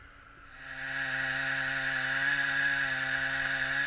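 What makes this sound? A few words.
chainsaw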